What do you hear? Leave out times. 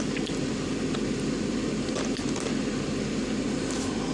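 Slate pencil sticks clicking and clattering against one another as a hand rummages through them in a plastic tub, in irregular clusters of sharp clicks, over a low steady hum.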